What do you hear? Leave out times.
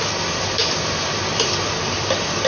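Grated carrot halwa sizzling steadily in a nonstick pot over the gas flame.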